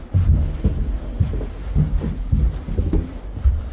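Muffled footsteps, a run of low thumps roughly every half second.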